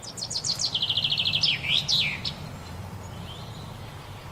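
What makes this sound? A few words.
bird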